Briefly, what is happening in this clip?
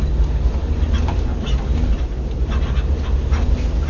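Off-road rally vehicle engine running under load on a rough desert track, heard from inside the cab: a heavy, steady low rumble with a wavering engine note, over scattered rattles and knocks from the cab and chassis.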